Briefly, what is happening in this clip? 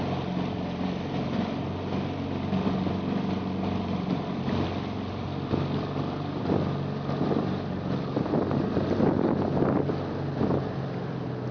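Outboard motor of a small aluminium boat running steadily at low speed.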